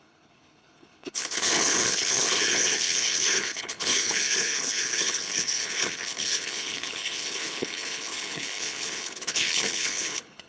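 MIG welder arc crackling steadily as a bead is laid on the sheet-steel body, starting about a second in with one brief break, and cutting off about ten seconds in.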